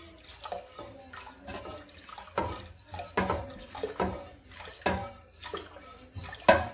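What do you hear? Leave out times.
Heavy cream pouring in a thin stream from a glass measuring cup into a stainless steel stockpot of soup base while a wire whisk stirs it, the whisk knocking and clinking irregularly against the pot.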